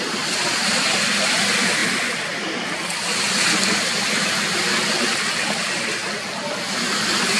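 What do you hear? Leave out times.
Waves washing on a shore.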